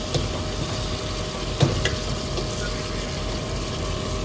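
Tap water running and splashing into a stainless steel bowl in a sink while hands work apart a block of frozen, spice-marinated chicken being rinsed. A couple of sharp clinks about a half and one and a half seconds in.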